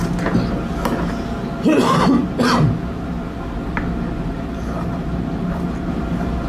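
A person coughs twice in quick succession, about one and a half seconds in, over a steady low hum.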